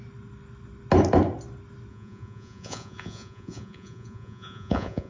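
Large kitchen knife and wooden cutting board knocking as chopped green chilies and coriander are scraped off the board into a bowl: two sharp knocks about half a second in, then a few lighter knocks near the end.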